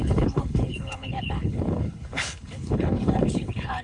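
Wind buffeting the camera microphone with a heavy rumble. Over it come short high calls, a quick run of about five about a second in and a few more near the end, from a voice or an animal.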